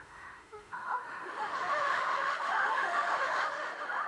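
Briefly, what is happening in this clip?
Studio audience laughter, many voices together.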